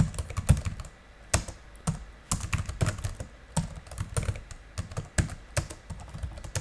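Computer keyboard being typed on: irregular keystroke clicks, a few a second, with short pauses between bursts of typing.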